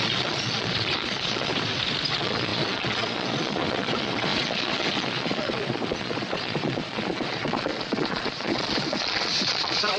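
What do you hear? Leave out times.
Many horses' hooves and a moving wagon train making a dense, continuous clatter.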